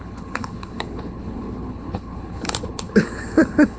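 Foil chip bag crinkling faintly in the hands as it is held to the nose, then about three seconds in a sniff and three short vocal sounds close together.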